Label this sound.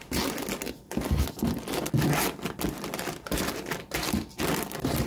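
plastic bag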